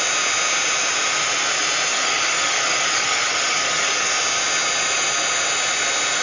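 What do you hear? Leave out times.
Craft heat gun blowing steadily: a constant rush of air with a steady fan whine, as it melts embossing powder on a foil-covered tag.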